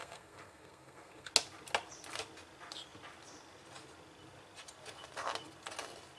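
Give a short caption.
Light plastic clicks and taps of fingers fitting a laptop's small speaker cable connector and pressing its wire into place, scattered and irregular.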